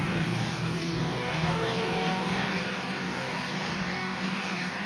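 Several front-wheel-drive race cars' engines running hard on the track, their notes at differing pitches overlapping and easing off slightly in loudness as the cars move away.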